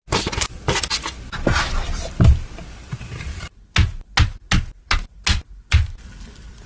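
Gloved hands handle thin cookie-dough discs over a metal baking tray with scattered light taps and rustles. About three and a half seconds in, a fluted round plastic cutter is stamped onto the parchment-lined metal tray six times in quick, even succession, marking circles for piping choux dough: the loudest sound here, a string of sharp taps.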